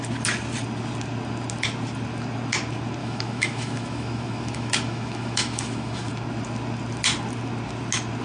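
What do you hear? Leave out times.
Copper-tipped pressure flaker snapping small flakes off the edge of an obsidian biface.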